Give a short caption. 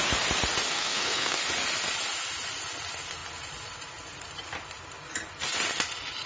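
Pork ribs with ginger and spring onion sizzling as they fry in a stainless steel pot.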